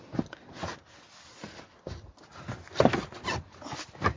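Knocks and rustling from a rear seat backrest being pushed down into its clips at the bottom, with a cluster of louder knocks about three seconds in and another near the end.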